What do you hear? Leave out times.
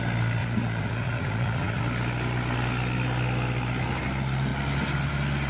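Mahindra tractor's diesel engine under load.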